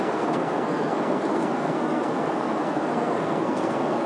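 Steady cabin noise of a Boeing 777 airliner in cruise, the even rush of airflow and engines heard inside the cabin, with a few faint clicks.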